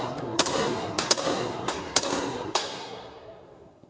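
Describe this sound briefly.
A loud burst of crackling hiss with about a dozen sharp pops.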